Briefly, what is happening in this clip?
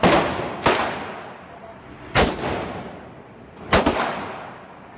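AR-style rifle fired semi-automatically on an indoor range.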